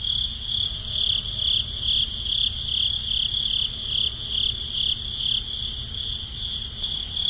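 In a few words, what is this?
cricket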